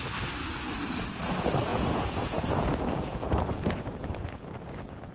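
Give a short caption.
Jet engines of a Ryanair Boeing 737 on final approach passing close overhead.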